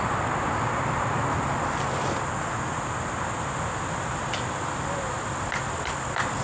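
Steady high-pitched buzz of insects in summer trees. From about five and a half seconds in, sharp claps come at about three a second, as a person applauds a throw.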